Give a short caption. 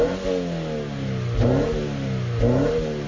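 Toyota 86's FA20 2.0-litre flat-four with a BLITZ Nur-Spec C-Ti exhaust, heard from inside the cabin, idling and being blipped in neutral.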